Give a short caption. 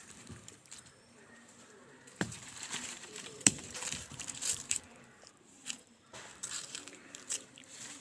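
A long pole poking into the branches of a mango tree to pick mangoes: leaves rustling and twigs cracking, with scattered sharp knocks.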